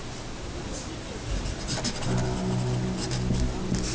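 Felt-tip marker writing on paper: short, faint scratching strokes as letters are drawn. A faint low hum comes in about halfway through.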